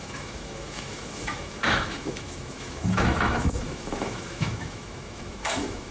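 A few scattered knocks and bumps as an acoustic guitar is lifted from its stand and handled. There is one sharp knock, then a cluster of heavier thuds, then a last knock near the end, with no playing.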